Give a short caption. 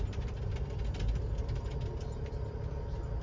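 Peterbilt semi truck's diesel engine running steadily at low speed, heard from inside the cab as a low rumble as the truck slows and turns in.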